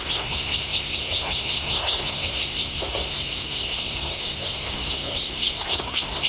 里瓏里, Guanshan Township - Cicadas and streams
Cicadas sound, Traffic Sound, The sound of water, Streams waterway, Very hot weather
Zoom H2n MS+ XY
7 September 2014, ~12:00